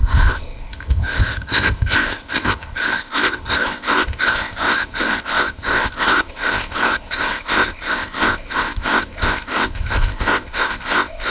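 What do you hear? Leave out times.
Hand saw cutting through wood with a quick, even rhythm of back-and-forth strokes.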